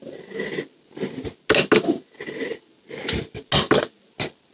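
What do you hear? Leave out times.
Breathing close to a phone's microphone in short wheezy puffs, about eight of them, with a few sharp clicks from the phone being handled.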